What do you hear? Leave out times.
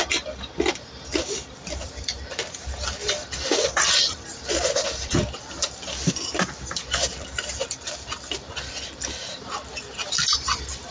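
Close-up chewing and smacking of a mouthful of chicken curry and rice, with irregular clusters of wet clicks and crunches between quieter stretches.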